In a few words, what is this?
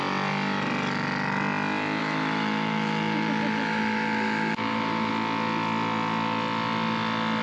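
outboard motor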